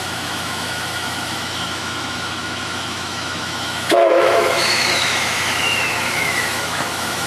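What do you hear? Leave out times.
C58 363 steam locomotive moving slowly, with a steady hiss of steam and a faint even whine.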